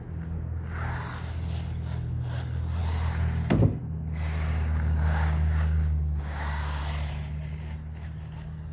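Battery-powered RC car running across concrete, its motor and tyres whirring and swelling as it comes nearer and draws away, with one sharp knock about three and a half seconds in.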